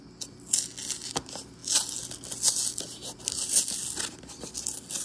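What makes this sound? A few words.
shrink wrap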